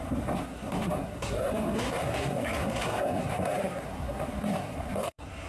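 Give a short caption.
Cattle hooves knocking and clattering on a livestock trailer's ramp and floor as longhorns are loaded, over indistinct voices and a low steady hum.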